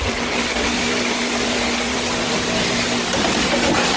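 A steady low machine hum with one even pitch, and a few light knocks near the end.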